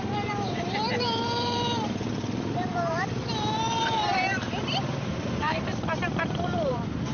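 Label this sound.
motorcycle engine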